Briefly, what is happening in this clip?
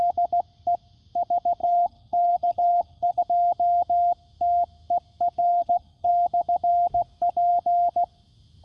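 Morse code sidetone from a QCX-mini CW transceiver: a steady mid-pitched tone keyed on and off at about 16 words per minute. It first sends 'NIL COPY QSB', meaning no copy because of signal fading.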